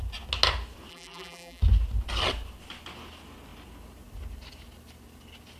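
Scissors snipping through a strip of light-seal material, a few short clicks with the sharpest cut about half a second in. About one and a half seconds in, the scissors and strip are set down on a wooden tabletop with a knock, followed by a fainter knock near the middle.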